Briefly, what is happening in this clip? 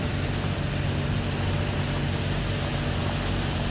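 Diesel engine of an Iveco S-Way tractor unit running under load as the truck moves on gravel with its hydraulic front-wheel drive assist engaged.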